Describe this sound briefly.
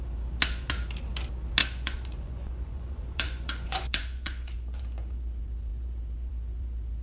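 Torque wrench on the exhaust manifold nuts, being brought to 50 foot-pounds: sharp metallic clicks come in scattered groups, a dozen or so in all, over a low steady hum.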